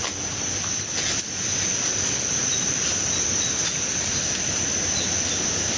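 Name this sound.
insects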